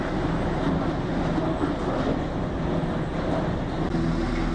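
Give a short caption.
Ore-processing plant machinery running steadily: electric motors humming and concentrating tables shaking with water washing over them. The mix of hum and noise changes abruptly a few times.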